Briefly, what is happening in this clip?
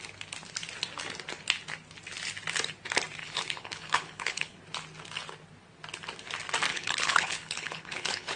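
Crunchy, bubbly slime being pressed and squished by hand.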